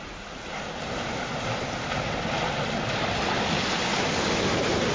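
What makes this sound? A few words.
ocean waves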